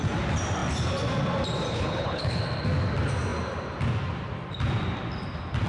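Sounds of a pickup basketball game on a hardwood gym floor: the ball bouncing, sneakers making short high squeaks, and players' voices, all ringing in a large gymnasium.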